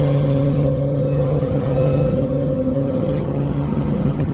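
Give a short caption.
Volvo EC220E excavator's diesel engine running under working load, with a steady hydraulic whine whose pitch steps up and down as the machine works.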